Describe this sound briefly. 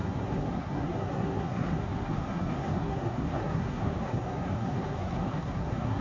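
Claas Lexion 770 combine harvester running under load while cutting and threshing a grain crop: a steady mechanical drone with a thin high whine on top.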